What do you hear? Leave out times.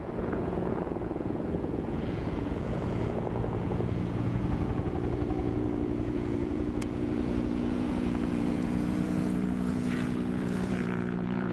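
Bell UH-1 Huey helicopter running loud and steady, its pitch sagging as it passes overhead.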